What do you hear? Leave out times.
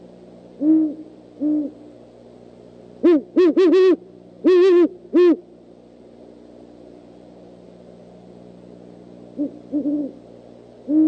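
Great horned owls hooting back and forth in short series of deep hoots.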